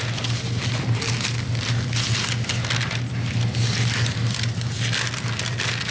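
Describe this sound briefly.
Paper pages being leafed through and rustled close to a pulpit microphone, an irregular run of crinkling and crackling while a scripture passage is searched for. A steady low electrical hum runs underneath.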